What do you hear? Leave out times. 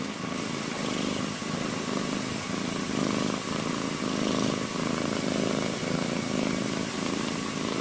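Siberian cat purring, faint and steady.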